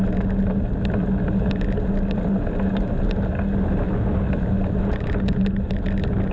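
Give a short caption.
Bicycle riding noise: a steady rumble of tyres rolling on the road with wind on the microphone, and scattered clicks and rattles.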